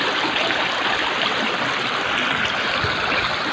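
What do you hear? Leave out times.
Shallow stream running over stones and gravel, a steady rushing ripple of water.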